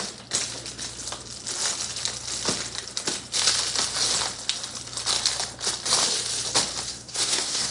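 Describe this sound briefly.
Plastic shipping mailer and packaging crinkling and rustling in continuous irregular crackles as a package is opened and handled.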